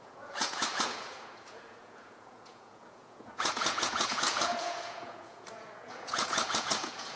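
Airsoft guns firing in quick bursts of sharp cracks: a short burst of about three shots half a second in, a longer string of about ten around three and a half seconds, and another of about six near the end, each with a short echo.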